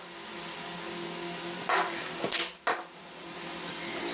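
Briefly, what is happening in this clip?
Short, sharp wooden knocks and clicks, about a dozen, mostly in close pairs, as pine slats are set and tapped into a glued panel frame.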